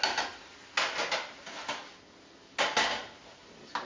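A cooking utensil knocking and scraping against a pan while browned ground meat is worked, in three short clusters of sharp clatter.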